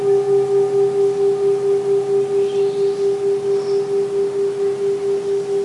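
A singing bowl's long ringing tone slowly dying away, with an even pulsing wobble. Its higher overtones have mostly faded, leaving the one main note.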